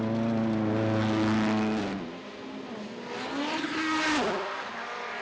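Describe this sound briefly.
A string of turbocharged rally cars at full throttle on gravel stages, one after another: engines held at high revs, changing gear, and several cars sweeping past close by with a rise and fall in pitch.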